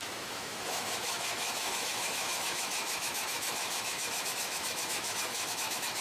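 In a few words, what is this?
hand rubbing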